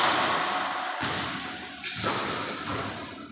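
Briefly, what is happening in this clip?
A basketball repeatedly bouncing and dribbling on a hardwood gym floor and striking the backboard and rim on shots. Each thud echoes and dies away slowly in the large, empty gym.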